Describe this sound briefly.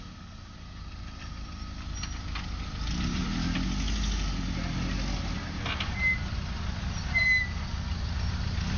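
Off-road Jeep's engine revving up and down under load as it claws up a muddy hill, its front tyre spinning and throwing mud.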